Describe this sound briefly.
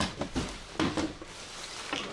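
Clatter of debris being cleared out.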